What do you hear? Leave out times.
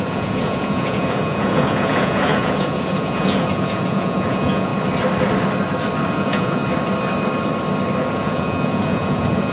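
Montpellier line 1 tram in motion: the steady whine of its electric drive at several pitches over constant running noise.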